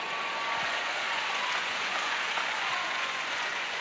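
Church congregation applauding steadily, with a few voices calling out faintly above it.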